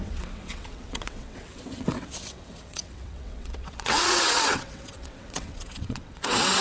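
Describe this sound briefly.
A cordless drill/driver running in five short bursts, its motor pitch rising and falling in each, as a long screwdriver bit turns the screws of a drill's gearbox housing. Light clicks and handling of metal parts come before the first burst.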